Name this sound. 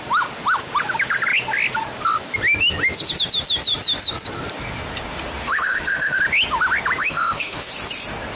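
songbird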